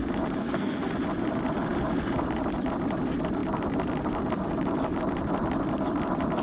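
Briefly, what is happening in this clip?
Vevor MX400 mini lathe running with its belt drive and change gears uncovered: a steady mechanical whirr of belts and meshing gears with a constant high-pitched whine.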